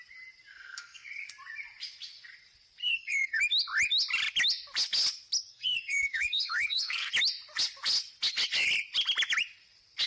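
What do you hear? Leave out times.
White-rumped shama (murai batu) singing loudly. Long runs of rapid, fast-repeated notes alternate with quieter, varied warbling phrases, over a steady high-pitched whine.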